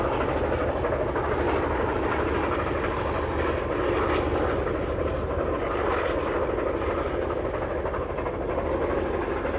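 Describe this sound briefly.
Steam locomotive 3801, a NSW C38 class 4-6-2, working a passenger train with a steady heavy running sound.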